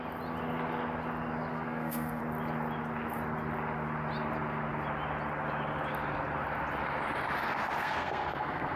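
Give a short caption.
Street traffic.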